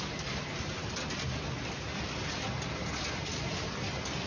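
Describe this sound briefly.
Refrigerator recycling line running: a steady machinery drone under a dense clatter of many small impacts as shredded fridge scrap rattles along the conveyors and separators.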